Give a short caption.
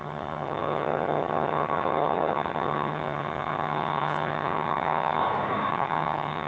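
Airbus A320 jet engines running at low taxi power as the airliner rolls along the runway: a steady jet rush with a thin high whine, swelling and easing a little.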